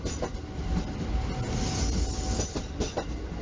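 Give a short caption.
205-series electric commuter train cars rolling past close by, with a constant low rumble and an irregular run of sharp clicks as the wheels cross rail joints.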